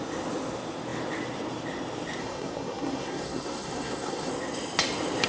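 Chain hoist lowering a heavy cast-iron block on its chain: a steady mechanical running noise with a faint regular ticking, and two sharp metal chain clinks near the end.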